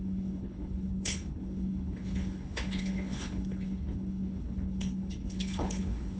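Scattered light clicks and taps of small tools and parts being handled, a 3 mm Allen key among them, being set into a screw on the scooter stem; the sharpest click is about a second in. A steady low hum runs underneath.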